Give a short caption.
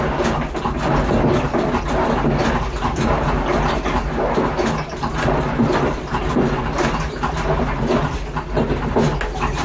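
Washing machine in its wash cycle: the drum turning, with laundry and water tumbling and knocking irregularly over a low motor hum.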